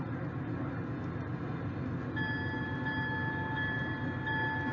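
HO scale model train cars rolling along the track with a steady low rumble. From about halfway a high, steady tone joins in, breaking off and coming back a few times.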